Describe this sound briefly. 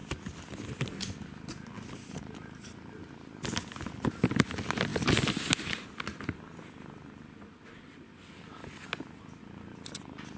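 Thai (Siamese-type) kitten purring steadily close by, with scattered soft clicks and rustles.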